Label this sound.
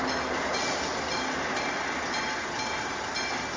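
level crossing bell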